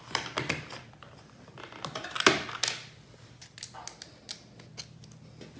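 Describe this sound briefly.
Scattered clicks and light clatter of small hard plastic parts and hand tools being handled on a workbench.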